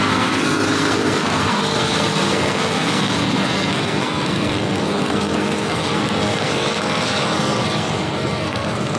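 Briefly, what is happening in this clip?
Steady rushing engine noise of passing motor vehicles.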